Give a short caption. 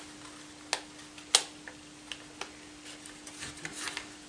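Light clicks and taps of laser-cut MDF puzzle-box pieces being handled and fitted together by hand.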